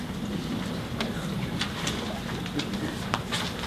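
Room noise in a hall full of people waiting to perform: a low murmur of voices with a few scattered small clicks and rustles.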